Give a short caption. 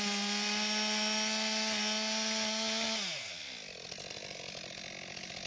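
Two-stroke chainsaw revving up and down.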